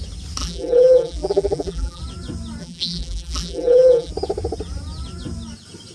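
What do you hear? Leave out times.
Wild forest pigeon cooing.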